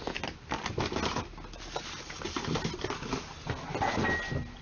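Hands moving cardboard product boxes on a shelf: a string of light taps, scrapes and rustles, with a short squeak about four seconds in.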